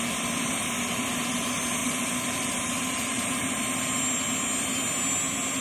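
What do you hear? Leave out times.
Bell 206B-3 JetRanger helicopters' turbine engines running on the ground with rotors turning: a steady high turbine whine over a lower hum.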